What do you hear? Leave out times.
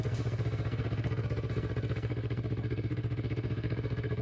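A vehicle engine idling steadily with a fast, even pulse.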